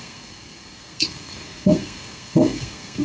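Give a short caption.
Computer mouse clicking: about ten short, irregular clicks.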